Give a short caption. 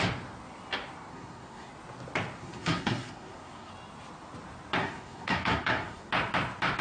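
Chalk writing on a blackboard: quick clusters of sharp taps and short scratches as each stroke is made.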